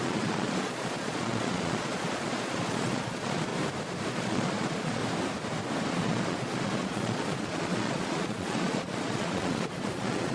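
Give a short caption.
Steady rushing of a waterfall close by inside a narrow rock gorge.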